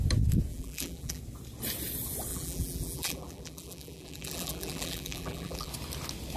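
Handling noise from a spinning rod and reel and the camera in a kayak: a low rumble at the start, then a few sharp clicks, the loudest about one and three seconds in.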